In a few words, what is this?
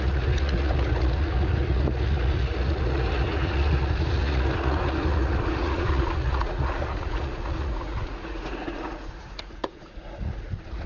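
wind noise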